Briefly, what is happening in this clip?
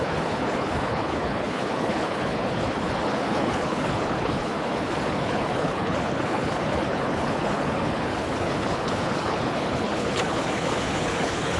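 Steady rushing of river rapids, an even hiss of fast water that does not let up.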